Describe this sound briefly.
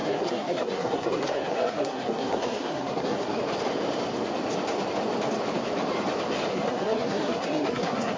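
A 750 mm narrow-gauge steam-hauled passenger train running, heard from a coach's open end platform: a steady rumble and rattle of wheels and coaches on the track.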